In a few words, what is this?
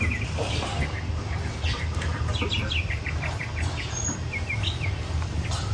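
bird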